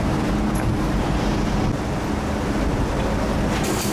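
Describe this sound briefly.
MIG wire-feed welder in use: a steady hum and workshop noise.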